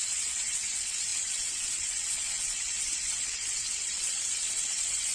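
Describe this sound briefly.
Pieces of scad fish frying in hot oil in a pan: a steady, even sizzle.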